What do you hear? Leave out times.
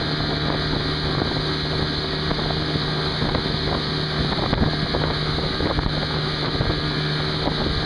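Motorboat engine running steadily at towing speed, with the rush of water in the wake and wind on the microphone.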